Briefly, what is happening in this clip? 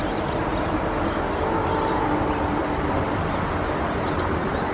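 Steady low outdoor rumble, growing slightly louder, with brief runs of short, high, downslurred bird calls.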